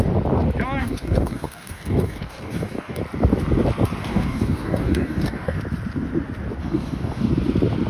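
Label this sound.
wind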